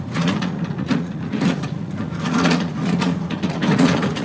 Custom House Quay, Weymouth, UK - Removing train tracks alongside the harbour.
A recording of the removal of the train tracks in Weymouth which ran from the railway station to the ferry terminal alongside the harbour. The cross channel ferry to The Channel Islands and France was discontinued in 2015. The last scheduled trains stopped running in the 1980's.
Recorded with a Tascam DR-05X, edited in Audacity.